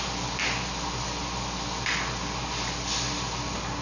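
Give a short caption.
Cooking spoon knocking and clicking against a steel wok as simmering chicken is stirred: a few sharp single taps.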